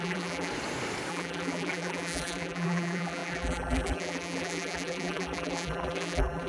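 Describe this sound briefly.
Chicken and cabbage sizzling in a metal pot over a wood fire while a wooden spoon stirs and knocks against the pot.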